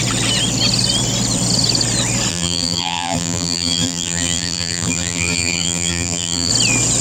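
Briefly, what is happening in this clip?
Night chorus of insects.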